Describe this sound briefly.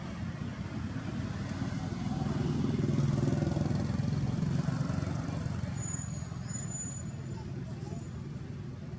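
Passing road traffic.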